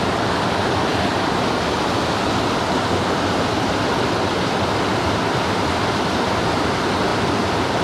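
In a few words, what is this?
waterfall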